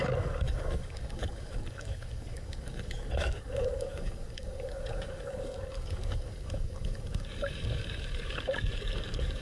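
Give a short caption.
Muffled underwater sound picked up by a camera below the surface.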